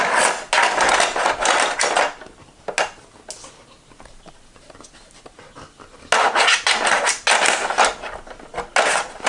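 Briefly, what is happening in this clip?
A Samoyed nosing and pawing at a plastic Trixie Move2Win strategy puzzle board.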